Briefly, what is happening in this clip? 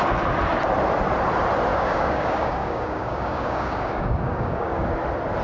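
Steady motorway traffic noise.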